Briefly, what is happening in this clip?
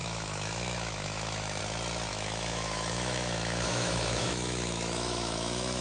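New Holland 3630 tractor's four-cylinder diesel engine running hard under the heavy load of a pulling contest, its pitch wavering.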